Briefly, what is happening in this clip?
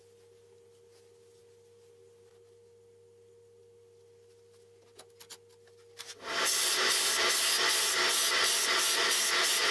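Steel twist drill bit being ground on the spinning abrasive disc of a bench disc sander, sharpened in a wooden sharpening jig.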